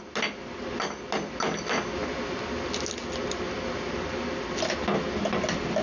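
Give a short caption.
Hammer striking a steel chisel driven under the old tile-covered top of a rusted metal electrical box, prying it loose.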